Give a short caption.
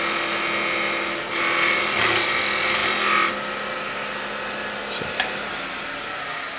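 Wood lathe spinning a beech spindle while a chisel cuts the tenon down in several scraping cuts.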